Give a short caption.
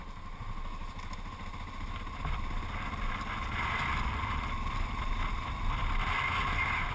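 Yamaha XT660Z Ténéré's single-cylinder engine running as the motorcycle rides along a gravel road, mixed with wind buffeting the microphone.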